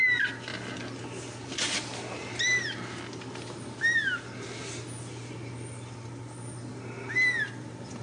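Ragdoll kitten mewing: four short, high-pitched mews, each rising and then falling in pitch, spaced one to three seconds apart. A single sharp click comes about one and a half seconds in.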